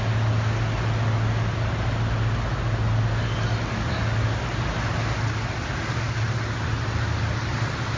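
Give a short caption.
Car ferry Schulpengat's engines running with a steady low hum while its propellers churn the water, as the ship pulls away from its berth.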